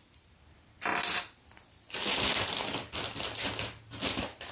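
Metal jewelry clinking: one sharp clink with a short ring about a second in as a pendant necklace is put down among other jewelry, then a few seconds of rustling and soft clicks as more pieces are rummaged through.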